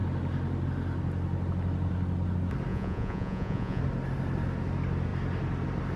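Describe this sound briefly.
Steady low outdoor rumble with no distinct events.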